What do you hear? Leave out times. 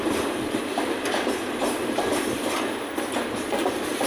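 Freight train of tank cars rolling past at steady speed, the wheels knocking again and again over rail joints through a continuous rolling noise.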